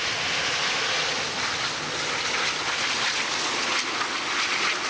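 Boeing 747-8F's GEnx engines in reverse thrust during the landing rollout, a loud steady rushing noise mixed with the hiss of tyres throwing spray off a wet runway.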